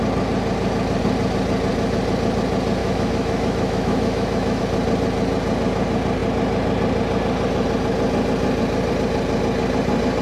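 A boat engine running steadily at idle, an even drone with a fast, regular low throb that does not change.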